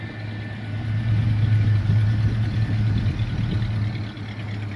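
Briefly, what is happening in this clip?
Vintage police cars' engines running in a queued line.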